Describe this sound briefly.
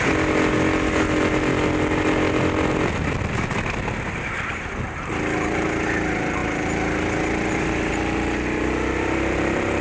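Racing kart engine running hard, heard from the driver's seat. Its revs climb steadily along the straights and fall away sharply when the driver lifts for corners.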